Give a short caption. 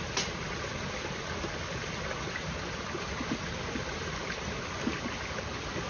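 Steady rush of running water.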